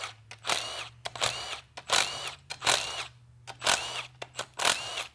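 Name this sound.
power drill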